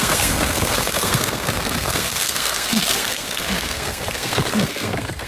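A dense rustling, crackling hiss of vines and foliage on the move, full of small clicks, with short grunts from people now and then.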